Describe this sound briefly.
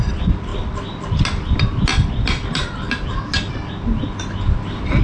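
Metal spoon and fork clinking and scraping against a ceramic plate and soup bowl as a child eats, a dozen or so separate sharp clicks at irregular intervals.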